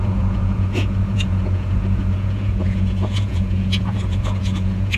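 Scattered soft clicks and small rustles of eating and of fingers picking food out of plastic bowls, over a steady low hum.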